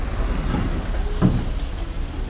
Berlin: Vermessungspunkt Friedelstraße / Maybachufer - Klangvermessung Kreuzkölln ::: 29.05.2012 ::: 13:09
Berlin, Germany, 29 May 2012, 13:09